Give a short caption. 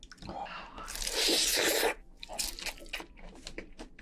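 Close-miked eating of fried chicken: repeated crunchy bites and chewing. It opens with a few swallows of cola.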